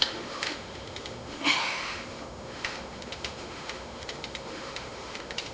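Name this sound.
breathing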